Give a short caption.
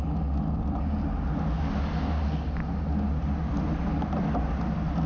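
Steady wind rush and rumble on the microphone of a bicycle riding at about 15 mph, with road traffic passing.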